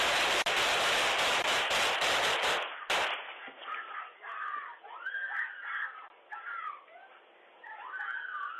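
Rapid, overlapping gunshots from several guns, so loud they overload the camera's microphone for about three and a half seconds, with one more shot about a second later. Then screaming, in several wavering cries.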